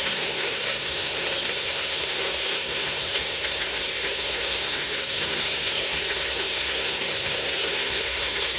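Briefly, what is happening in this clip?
Two model steam engines, a Stuart S50 and a Stuart 10H, running together on live steam, the S50 driven by the 10H's exhaust. Steady hissing of steam with a fast, even beat running through it.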